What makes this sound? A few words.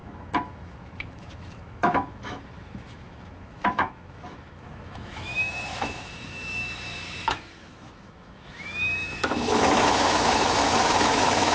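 bandsaw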